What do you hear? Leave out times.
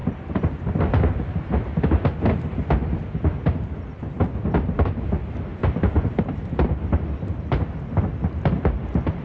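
Aerial fireworks bursting in rapid volleys.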